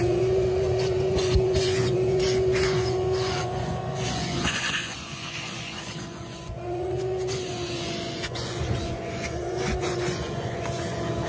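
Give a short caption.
Vacuum cleaner running with its hose nozzle worked over a cloth car seat and its plastic trim: a steady motor whine over a rush of suction, with scraping and small clicks from the nozzle.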